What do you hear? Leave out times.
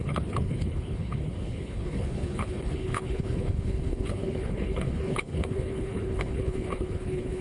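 Bicycle riding over pavement, heard from a bike-mounted camera: steady wind buffeting on the microphone and tyre rumble, with scattered clicks and rattles from bumps and cracks.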